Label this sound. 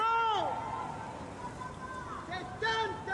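voices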